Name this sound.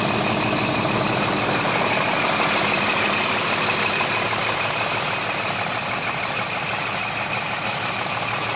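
truck engine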